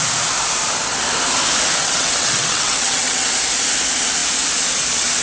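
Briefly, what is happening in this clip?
Steady loud hiss of steam and factory machinery at a polystyrene foam plant.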